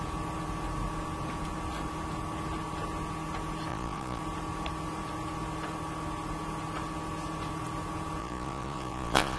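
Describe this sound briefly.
A steady electrical-sounding hum with several fixed tones.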